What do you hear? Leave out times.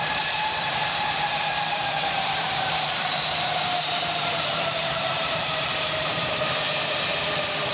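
Airbus A321 jet engines whining steadily at taxi power.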